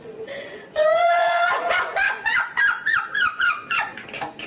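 A woman laughing loudly: about a second in she lets out one long, high held note, then breaks into a quick run of short ha-ha bursts that die away near the end.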